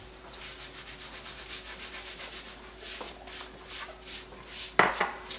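Soft rubbing and scraping strokes, roughly one a second, over a faint steady hum, with a single sharp knock about four and a half seconds in.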